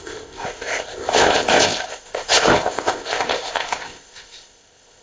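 Plastic vacuum-sealer bag crinkling as it is handled and pulled out of the sealer, in irregular rustles that stop about four seconds in.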